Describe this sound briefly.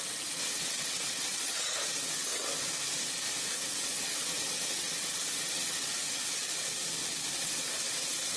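Rice and red sauce sizzling in an electric hot-plate pan.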